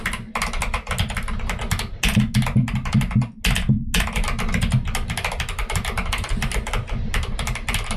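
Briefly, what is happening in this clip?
Fast, continuous typing on a custom hot-swap mechanical keyboard, a YMDK Wings Arisu-layout board with Akko Jelly Black linear switches and Akko Neon keycaps.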